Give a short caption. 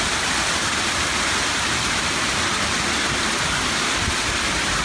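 Hurricane rain and wind, a steady rushing noise.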